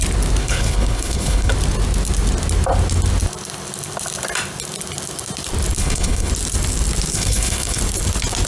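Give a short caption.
Cold leftover rice frying in hot oil with garlic in a non-stick pan, with a faint sizzle and a few sharp taps as the last rice is scraped into the pan.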